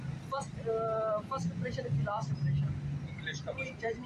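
Men's conversation, with a steady low rumble of passing road traffic underneath.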